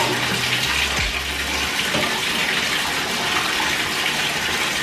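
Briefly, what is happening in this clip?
Water running steadily from a tap into a bathtub while a dog is bathed.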